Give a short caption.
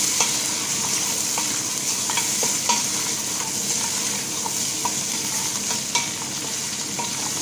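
Meat frying in sautéed onions in a stainless steel pot, stirred with a spatula.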